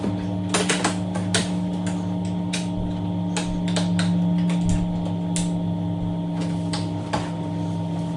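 Irregular light clicks and taps of cable connectors being pushed back onto a TV's T-con board and plastic parts being handled, over a steady low hum.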